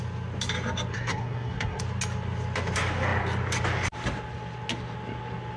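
Light, irregular metallic clicks and ticks of a ratcheting wrench and hand tools working on front brake caliper bolts, over a steady low hum.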